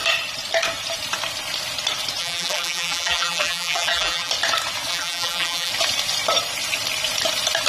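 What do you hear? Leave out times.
Ground chili, garlic and tomato spice paste sizzling as it is spooned into hot oil in a wok, the sizzle growing steadily louder.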